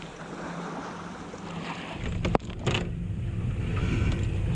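Fishing boat's engine humming low and steady, with wind buffeting the microphone that grows louder from about halfway through. A single sharp click about halfway through.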